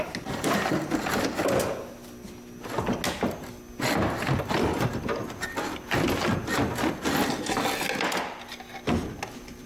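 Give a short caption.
A car radiator with plastic end tanks is worked loose and lifted out of a Volvo 850 engine bay: irregular clatter, knocks and scraping of plastic and metal parts in two spells.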